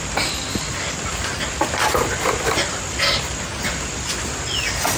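Small dog whining and yelping in a few short, scattered cries.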